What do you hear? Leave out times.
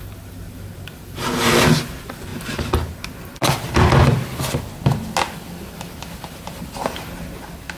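A spoon knocking and scraping in a plastic food container as thick cooked orange pudding is spread flat, with several separate knocks.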